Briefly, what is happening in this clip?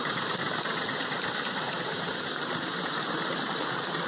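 5-inch gauge live-steam model C2 Atlantic locomotive running, with a steady hiss of steam, and a few sharp clicks along the way.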